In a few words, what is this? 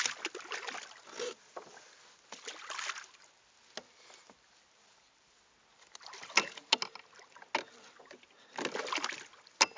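water splashing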